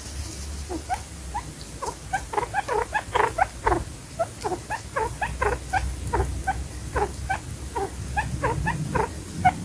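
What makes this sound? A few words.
feeding animals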